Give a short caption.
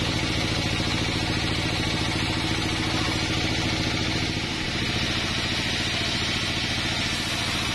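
Sawmill band saw running steadily as its blade rips lengthwise through a thick pine plank: a continuous low mechanical drone with the noise of the cut over it.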